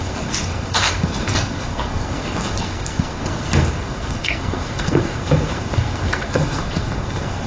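A litter of four-week-old golden retriever puppies scrambling and play-fighting: irregular clicks and scratches of small claws and paws on the floor, with soft scuffling.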